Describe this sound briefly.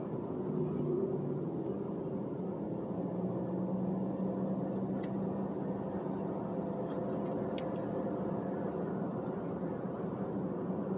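Dump truck's diesel engine running with tyre and road noise while cruising at steady speed: a constant drone with a low engine hum.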